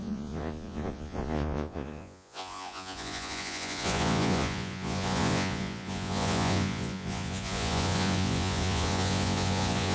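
Twin supercharged V8 marine engines in a go-fast boat's engine bay fire up about three and a half seconds in and are blipped several times, then settle into a steady, loud idle. Before the cut, a speedboat runs at speed with wind on the microphone.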